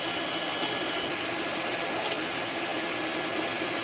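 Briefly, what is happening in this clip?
Creality FDM 3D printer running mid-print: a steady whir of its cooling fans with faint motor whine and a few light ticks as the print head moves.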